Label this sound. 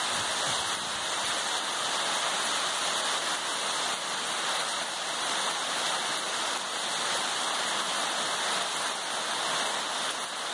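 rain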